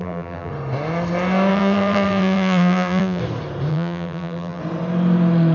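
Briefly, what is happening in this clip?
Rally car engine at full attack approaching, its revs climbing and dropping repeatedly through gear changes and lifts, growing steadily louder as it nears.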